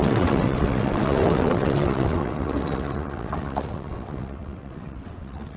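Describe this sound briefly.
Narrow-gauge steam train passing close by, locomotive and carriages clattering over the rails.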